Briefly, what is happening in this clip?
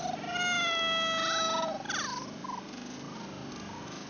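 Two long, high-pitched drawn-out calls, each held on one steady pitch.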